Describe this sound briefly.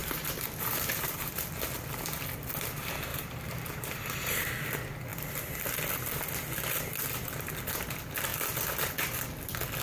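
Plastic pepperoni bag crinkling as slices are pulled out of it, in irregular crackles over a steady low hum.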